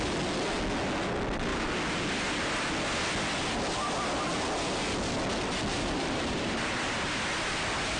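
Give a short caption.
Steady, loud wind rush over the microphone of a front-row rider on a B&M inverted roller coaster moving at speed, mixed with the train running on its track.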